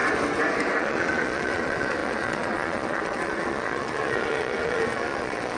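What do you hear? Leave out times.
Lionel O-gauge model train's diesels and loaded freight cars rolling past on the layout track: a steady rumble of wheels on rail with faint clicking, fading as the train moves away.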